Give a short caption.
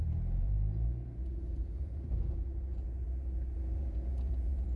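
A car's engine and tyre noise heard from inside the cabin while driving, a steady low rumble.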